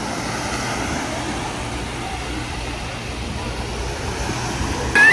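Sea surf washing on the shore: a steady, even hiss that swells and eases slowly. A high-pitched voice cuts in near the end.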